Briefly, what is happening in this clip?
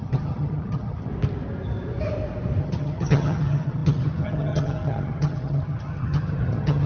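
A volleyball being struck and bouncing on a hardwood gym floor: sharp slaps at irregular intervals.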